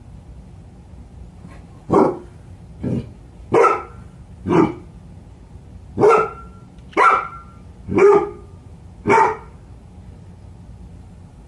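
A large dog barking, eight single barks about a second apart starting about two seconds in, the second one softer.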